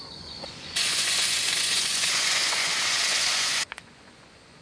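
Food sizzling in a hot pan for about three seconds, starting and stopping abruptly.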